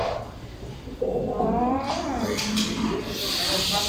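A woman laughing, with drawn-out wordless cries that fall in pitch, and a hiss near the end.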